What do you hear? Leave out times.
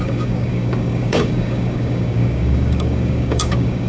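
Scattered light clicks and taps from a reef-light mounting bracket and its legs being handled and fitted together, with small screws started into the bracket with a screwdriver.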